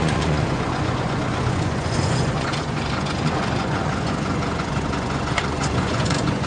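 Csepel D-352 fire truck's engine running steadily while driving, heard from inside the cab, with a few sharp clicks and rattles over the low, even engine sound.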